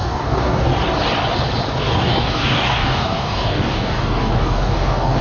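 Wet-road driving noise heard from inside a small car's cabin: a steady low rumble of tyres and engine under the hiss of rain and spray on the windscreen, with a few brief swells of louder hiss.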